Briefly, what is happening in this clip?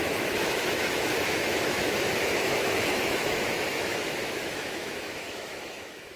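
Steady rush of river water.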